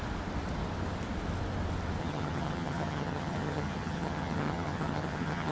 Muhlenberg College Hillel, West Chew Street, Allentown, PA, USA - Muhlenberg College Campus Security Office (Outside)
Recorded right outside the Campus Security Office at Muhlenberg college.